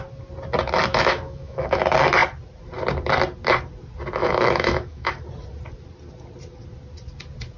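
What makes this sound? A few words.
cornstarch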